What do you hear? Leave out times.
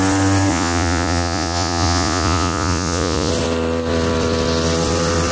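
Small TU26 two-stroke engine, taken from a backpack sprayer, running on a homemade remote-controlled lawn mower.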